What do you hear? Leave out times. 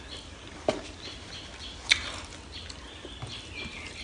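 Close-miked eating sounds of rice and chicken curry eaten by hand: chewing, lip smacks and wet mouth clicks scattered throughout. Faint bird chirping runs in the background.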